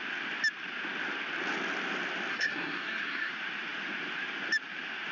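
Osprey giving four short, sharp chirps, a second or two apart, each sliding slightly down in pitch, over a steady rush of wind on the microphone.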